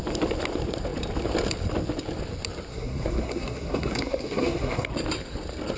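Downhill mountain bike descending a rocky dirt trail: tyres rolling and crunching over dirt and stones, with frequent sharp knocks and rattles from the bike as it hits rocks and roots. Wind rushes over the microphone.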